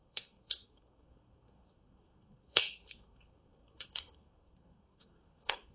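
Close-up eating sounds while picking at snow crab legs: about seven sharp, irregular clicks and cracks, the loudest about three seconds in.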